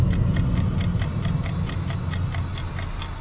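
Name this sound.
clock ticking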